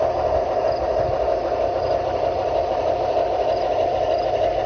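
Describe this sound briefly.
Large-scale garden model train with a geared locomotive running on outdoor track: a steady rolling rumble of wheels on rail and motor hum. A faint regular ticking sounds along with it.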